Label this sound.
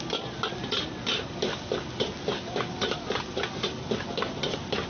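wok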